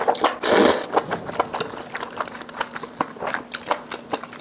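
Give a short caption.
Close-miked eating sounds: noodles from kimchi stew being slurped and chewed.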